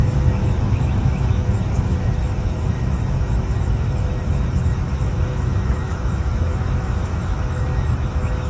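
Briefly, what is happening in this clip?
Low rumble of a loaded coal train moving away down the line, fading steadily as it recedes.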